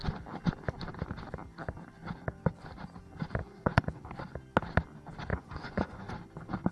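Footsteps on a hiking trail: irregular crunches and knocks, several a second, over a steady low hum.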